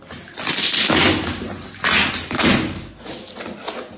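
Cardboard box flaps being pulled open and folded back by hand: a few bursts of scraping and rustling cardboard with dull knocks, the loudest about a second in and again about two seconds in.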